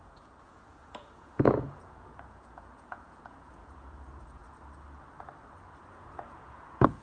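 Small, sharp snips of grooming scissors trimming the ear tassels on a model dog head's wig. Two much louder knocks, about a second in and near the end.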